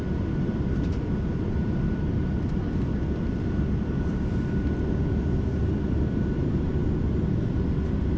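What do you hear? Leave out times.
Cabin noise inside a Boeing 737-800 on the ground before takeoff: a steady low rumble from its CFM56 engines running evenly.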